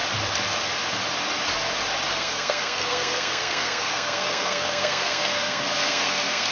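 Steady rushing hiss of a commercial kitchen's gas range and ventilation while an empty frying pan heats over a low flame, with a few light clicks near the end.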